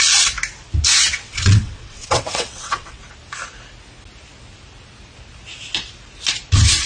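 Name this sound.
tape runner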